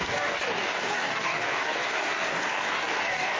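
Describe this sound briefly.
Large arena crowd clapping and cheering steadily.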